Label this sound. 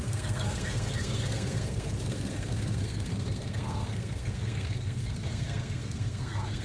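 car engine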